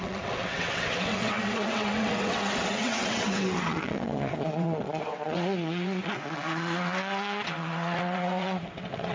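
A rally car's engine at full throttle as it passes close by on a tarmac stage and accelerates away. The pitch climbs in several rising sweeps, each cut off by a quick upshift, in the second half.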